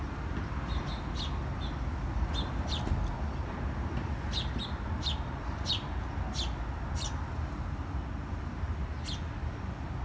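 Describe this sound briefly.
Sparrows chirping.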